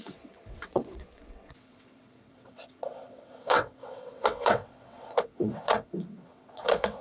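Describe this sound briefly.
Small magnetic balls clicking and snapping against each other as they are pulled apart and set in place.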